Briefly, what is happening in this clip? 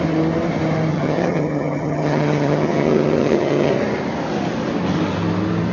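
A supercar's engine pulling away under throttle.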